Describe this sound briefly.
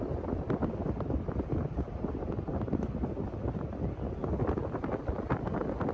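52-inch Gulf Coast Riviera II ceiling fan running, its spinning blades giving a steady rush of moving air.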